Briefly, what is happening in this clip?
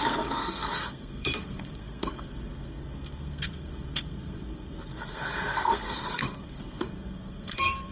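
A spoon clinking on and scraping a glass bowl of melted chocolate as the chocolate is spooned into paper liners in a metal muffin tin: scattered sharp, ringing clinks.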